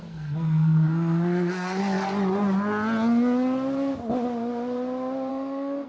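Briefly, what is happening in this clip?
Rally cars on a tarmac stage driven hard one after another, engines revving up through the gears and dropping at each shift, again and again, with tyre squeal and several sharp cracks.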